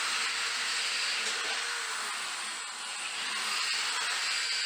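Corded electric drill running steadily as it bores through a stack of thin aluminium pans, a motor whine mixed with the noise of the bit cutting the metal; it stops near the end.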